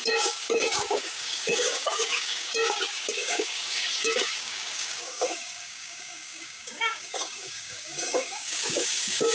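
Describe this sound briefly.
A metal spatula scrapes and stirs diced vegetables in an aluminium kadai in quick, irregular strokes over a steady frying sizzle.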